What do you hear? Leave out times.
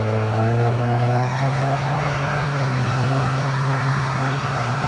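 A 1936 Ford pickup's 350 crate V8 pulling away.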